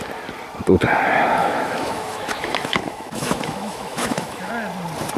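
Footsteps and rustling in thin snow, with a few sharp clicks and faint mutters in between.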